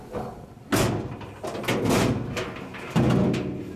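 Four hollow clunks about a second apart, each ringing briefly, as the dryer's sheet-steel drum is bumped and shifted inside the cabinet by hands reaching over it.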